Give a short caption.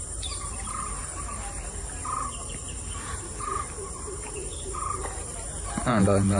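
Outdoor ambience of a steady high-pitched insect chorus, with a bird calling a short note over and over.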